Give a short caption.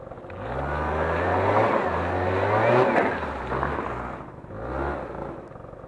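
Junak 806 scooter's small engine revving up again and again as the throttle is opened and shut. There are a couple of brief quieter lulls where it drops back between runs.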